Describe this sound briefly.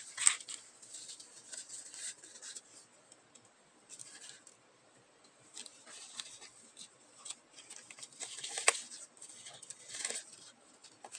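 Clear plastic packaging crinkling and tearing as it is unwrapped from a roll of decorative tape and a bag of die-cut stickers.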